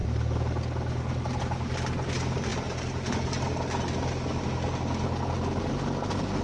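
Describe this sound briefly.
Cessna 172M's four-cylinder Lycoming engine and its wheels on a grass runway, heard from inside the cabin as the plane rolls out on the ground.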